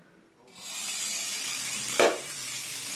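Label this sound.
RC car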